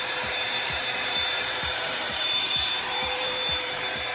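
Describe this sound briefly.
Hot Tools One Step Blowout Volumizer hot-air brush running on its low setting: a steady rush of blown air with a high motor whine.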